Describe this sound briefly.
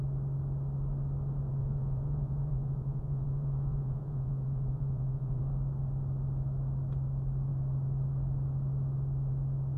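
Cabin noise of a Toyota FJ Cruiser cruising at about 45 mph.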